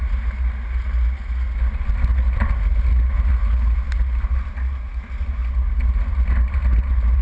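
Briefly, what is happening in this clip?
4x4 off-road vehicle driving along a rough dirt track: a steady low rumble of engine and tyres.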